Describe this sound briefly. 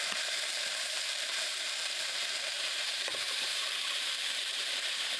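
Lamb chops sizzling in a hot pan.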